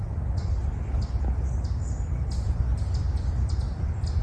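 Woodland ambience: a series of short high chirps, two or three a second and irregularly spaced, over a steady low rumble.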